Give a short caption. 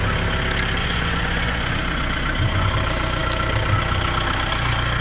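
CNC glass cutting machine running: a steady motor hum.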